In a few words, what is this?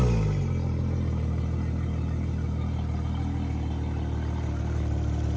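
outboard motor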